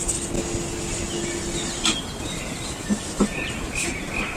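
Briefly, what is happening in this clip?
Flour being shaken through a fine wire-mesh sieve into a wooden bowl: a soft, high rustling hiss with a fine rapid scratching texture.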